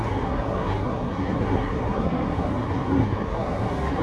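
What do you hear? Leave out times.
Running noise heard inside a JR East E233-series electric commuter train travelling at speed: a steady rumble of wheels on rail with a constant hum over it.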